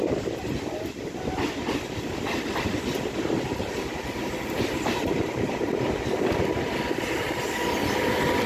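Passenger train rolling underneath, its wheels clattering over rail joints and points in an uneven rhythm over a steady rumble. A faint high whine and a swelling hiss rise near the end as the last cars pass.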